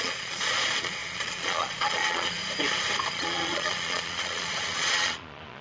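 Asatron two-battery portable FM radio playing a station through heavy hiss, with broken fragments of broadcast voice. It shows the set's fault of weak, raspy sound. About five seconds in, the hiss cuts off abruptly and a quieter low hum remains.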